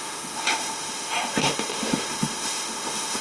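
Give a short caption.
Soft scattered taps and knocks of hands pressing and patting play dough on a wooden table.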